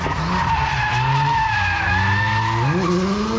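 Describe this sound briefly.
Drift car sliding through a tyre-smoke display, its engine revving up and down repeatedly at high revs while its tyres squeal.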